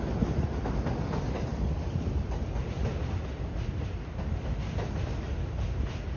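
R62A subway train running past on elevated track: a loud, steady low rumble with scattered clicks from the wheels on the rails.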